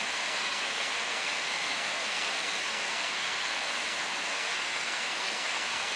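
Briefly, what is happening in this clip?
Mountain stream rushing and splashing over boulders in a steady roar of water.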